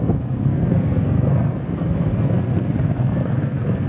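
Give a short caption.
Several vintage motorcycle engines running as a string of bikes rides away at low speed, a steady low drone.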